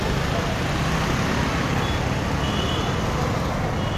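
Yamaha R15 M motorcycle being ridden in city traffic: a steady low rumble of engine, road and wind noise on the rider's microphone.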